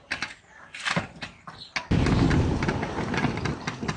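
Dry sticks and straw crackling and snapping as they are handled and fed into a mud wood-fired stove: a few sharp separate snaps at first, then from about two seconds in a steadier, louder low rustle with crackles on top.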